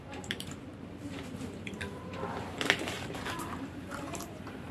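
Popcorn being crunched and chewed, eaten by mouth straight off a sheet of newspaper, with scattered crisp crackles; the sharpest comes about two and a half seconds in.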